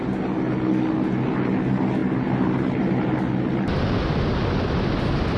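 Military helicopters in flight: steady rotor and engine noise with a low hum. About three and a half seconds in it changes abruptly to a louder, rushing rotor and airflow noise heard on board a Ka-52 attack helicopter with coaxial rotors, flying low.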